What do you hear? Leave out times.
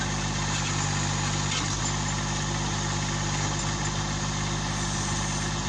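Massey Ferguson GC1710 sub-compact tractor's three-cylinder diesel engine running steadily while its backhoe digs around a tree stump, with a few short knocks scattered through.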